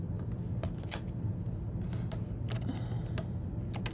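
Oracle cards being handled and shuffled in the hands: a few light clicks and snaps, the sharpest about a second in, over a faint steady low hum.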